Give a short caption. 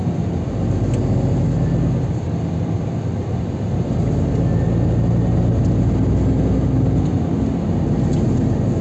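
Scania R500 truck's diesel engine running while driving, with tyre and road noise, heard from inside the cab.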